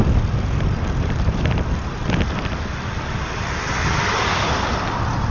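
Wind buffeting the microphone of a camera moving along a street, over a steady low rumble. There are a few short knocks near the start and again about two seconds in. A hiss swells and fades about three and a half to four and a half seconds in.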